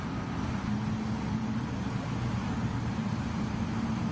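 A drag-racing truck's engine idling, a steady low rumble with a hum that settles in about a second in.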